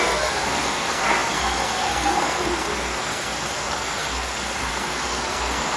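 A brief cut to dead silence, then steady, even hiss of background noise.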